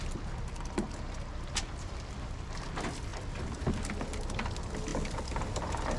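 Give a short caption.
Herring-filled cast net hauled up out of the water, water dripping and pattering off the mesh with many scattered small taps and clicks, over a steady low rumble.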